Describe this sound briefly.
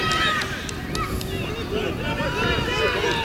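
Several voices at a rugby match shouting and calling out across the field, overlapping one another.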